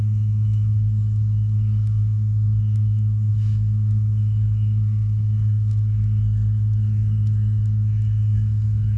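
A steady low mechanical hum. Above it, a faint high chirping repeats roughly once a second, and there are a few faint clicks.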